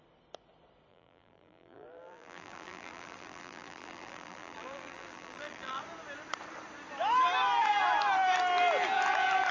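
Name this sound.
cricket bat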